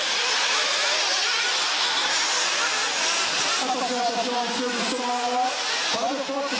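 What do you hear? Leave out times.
Small nitro engines of 1/8-scale off-road RC buggies buzzing as several race at once, their high whine rising and falling as they rev and back off.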